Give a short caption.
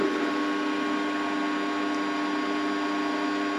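Warco WM180 mini lathe running with a steady motor and gear whine while a CCGT carbide insert turns an aluminium workpiece.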